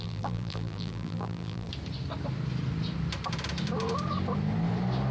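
Several brown hens clucking with short, separate calls, plus a few sharp clicks, over a steady low hum.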